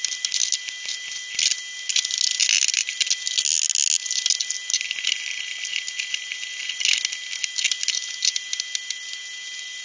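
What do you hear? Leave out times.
Rapid clicks, taps and rattles of metal and wooden parts and tools being handled as a small CNC frame is put together.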